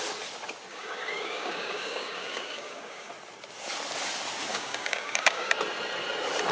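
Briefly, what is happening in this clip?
LGB garden-railway train with a home-built snowplow pushing through snow.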